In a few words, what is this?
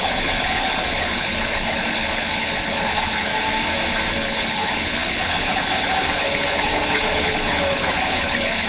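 bulldozer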